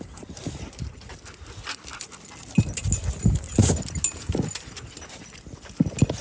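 Dogs barking a few times at a chain-link fence, short sharp sounds starting about three seconds in, the loudest near four seconds, with two more near the end.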